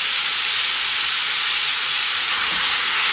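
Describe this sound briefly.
Sliced onion, carrot, cabbage and beef sizzling as they are stir-fried in a nonstick wok, with a steady hiss of frying and stirring sounds.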